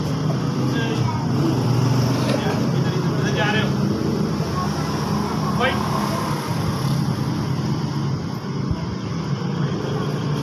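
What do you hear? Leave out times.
Steady outdoor background noise with a low hum.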